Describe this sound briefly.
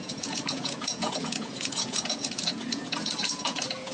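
Metal parts of a Yamaha Mio scooter's CVT being handled and fitted by hand.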